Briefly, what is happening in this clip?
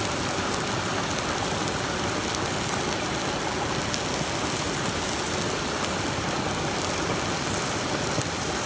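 Steady rush of a nearby stream flowing over rocks, an even hiss of running water.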